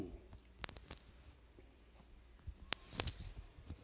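A man's brief murmur trailing off, then a few scattered sharp clicks and a short breathy rustle close to a desk microphone.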